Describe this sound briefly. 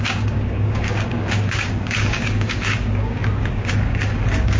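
Plastic 3x3 Rubik's cube being turned quickly by hand.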